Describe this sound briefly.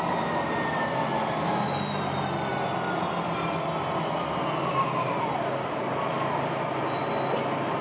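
Articulated city bus under way, heard from inside the passenger cabin: a steady engine drone with road noise.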